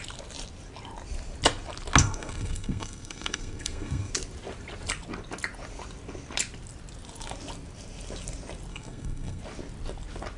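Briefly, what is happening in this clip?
A person chewing and biting chicken masala and rice eaten by hand, close to the microphone, with many short sharp mouth clicks and smacks.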